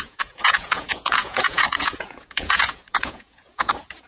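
3x3 Rubik's cube being turned by hand, its plastic layers clicking and rattling in quick irregular runs, with short pauses between moves.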